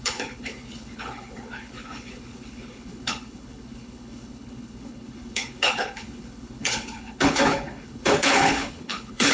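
A utensil scraping and tapping inside a tin can as condensed tomato soup is scraped out into a glass coffee carafe, in scattered short clicks and scrapes. Louder clatters come near the end.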